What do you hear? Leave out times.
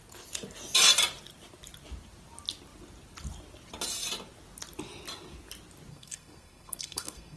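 Steel spoon clinking and scraping against a stainless-steel plate as chickpea curry is scooped up, in irregular sharp clinks, with close-up chewing between them.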